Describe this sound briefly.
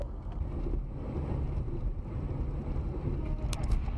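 Steady low road and wind rumble of a moving vehicle as picked up by a dashcam.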